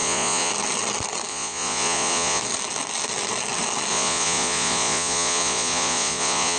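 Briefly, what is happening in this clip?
Hobart Handler 120 wire-feed welder running flux-core wire.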